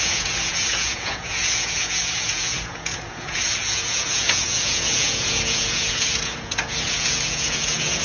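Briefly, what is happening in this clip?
Drywall coated with joint compound being sanded by hand with a sanding pad, a continuous rasping hiss that breaks off briefly a few times.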